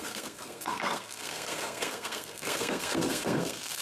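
Clear plastic packaging crinkling and rustling, with scattered clicks and knocks from cardboard packing, as a bagged vacuum head is pulled out of a box; louder in the second half.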